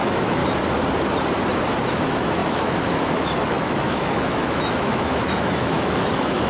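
Steady city traffic noise, an even din of vehicles on the streets below; a low engine hum comes in near the end.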